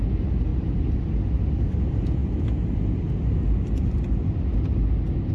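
Airliner cabin noise on approach to landing: a loud, steady low roar of the jet engines and rushing air, heard from a window seat over the wing, with a few faint clicks. It cuts off suddenly near the end.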